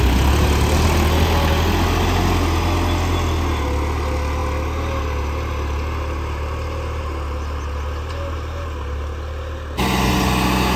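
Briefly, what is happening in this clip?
New Holland 3630 tractor's three-cylinder diesel engine running steadily while pulling a disc harrow through ploughed soil.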